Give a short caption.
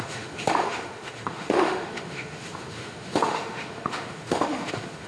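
Tennis ball struck by rackets in a clay-court rally, opening with a serve.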